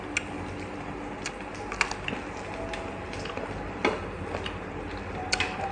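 Scattered sharp clicks and taps of metal tongs and chopsticks against the grill plate and dishes, irregular, a few times a second at most, over a low steady hum.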